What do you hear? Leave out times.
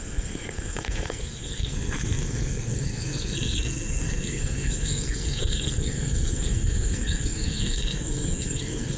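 A steady, high-pitched insect drone.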